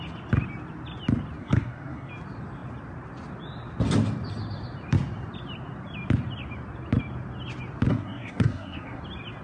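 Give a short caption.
Basketball bouncing on a concrete driveway.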